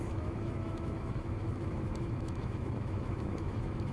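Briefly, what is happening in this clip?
Steady road and engine noise heard from inside a car cruising at highway speed, around 100 km/h: an even low rumble with a steady hum over it.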